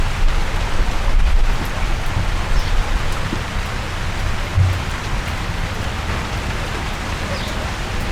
Zmeyovo, Bulgaria - Rain in the village of Zmeyovo
A short rain shower in the quiet village of Zmeyovo. Recorded with a Zoom H6 with the X/Z microphone.
Бългaрия, 25 May 2021